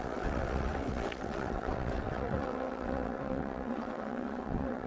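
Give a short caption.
Wind buffeting the microphone on a Super73 electric bike being ridden at speed, over a steady low hum from the bike's electric motor.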